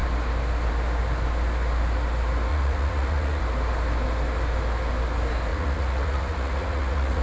Taipei Metro Brown Line
from Songshan Airport Station to Xihu Station, Sony PCM D50 + Soundman OKM II